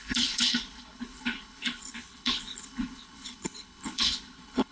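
Chalk writing on a blackboard: an irregular string of sharp taps and short scrapes as the letters are written, loudest a little after the start and again about four seconds in.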